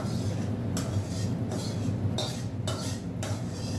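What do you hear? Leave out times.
Metal spatula scraping and clattering against a steel kadai in a string of short, sharp strokes, as fried kakrol (spiny gourd) and potato are scraped out into a pot of dal.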